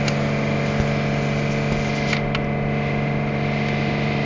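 Steady, even machine hum with a few faint light clicks from hand work on the parts.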